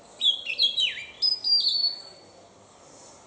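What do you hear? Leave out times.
Oriental magpie-robin singing.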